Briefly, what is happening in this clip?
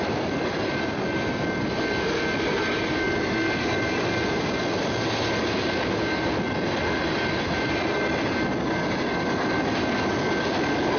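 Freight locomotive air horn sounding three blasts.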